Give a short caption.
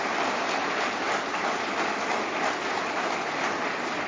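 Large audience applauding, a dense, steady clapping that starts at once and holds without fading.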